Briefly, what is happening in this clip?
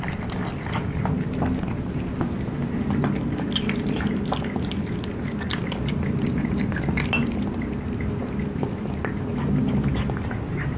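Cats chewing raw chicken legs and thighs with the bone and skin on: irregular wet clicks and crunches of teeth on meat and bone.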